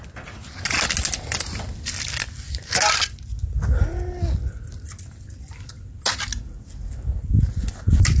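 Scattered crunching and rustling in dry pasture grass as calves move close around the trough, with a few sharp knocks. A faint short call rises and falls about four seconds in.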